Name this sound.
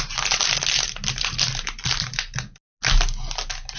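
plastic wrapper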